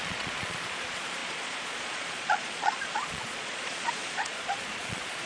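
Border collie puppies about three weeks old squeaking: about seven short, high squeaks, starting near the middle and ending shortly before the end, over a faint steady hiss.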